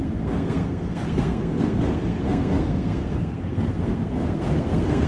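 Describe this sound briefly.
New York City subway car running along the track, heard from on board.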